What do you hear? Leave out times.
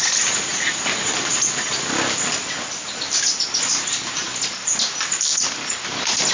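Hummingbirds at a nectar feeder giving many short, high squeaky chips and twitters, with the whir of their wings as they hover and chase each other. A thin steady high tone runs underneath.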